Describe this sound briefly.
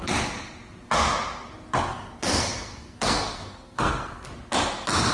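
Tap shoes striking a wooden studio floor in a tap dance routine.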